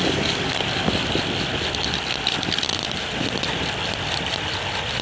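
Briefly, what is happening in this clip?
Riding noise picked up by a handlebar-mounted camera on a moving bicycle: steady wind and tyre-on-pavement noise with frequent sharp knocks and rattles from the bike and mount over bumps.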